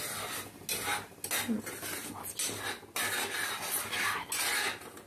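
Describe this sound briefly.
Metal spoon stirring and scraping in a stainless steel pan, with irregular clinks against the pan's sides, as jaggery melts in a little ghee and water.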